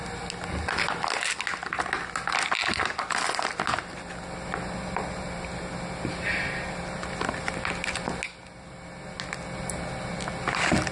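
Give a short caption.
Plastic bag of frozen green beans crinkling and crackling as it is handled and turned.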